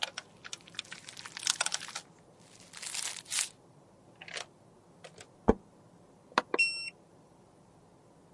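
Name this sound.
piping bag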